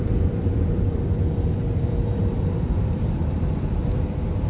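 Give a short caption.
Steady cabin noise inside an Airbus A320 on approach to landing: a low rumble of engines and airflow with a faint steady hum above it.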